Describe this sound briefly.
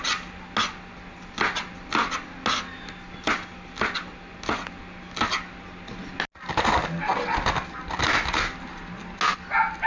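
Wide-bladed kitchen knife chopping vegetables on a plastic cutting board.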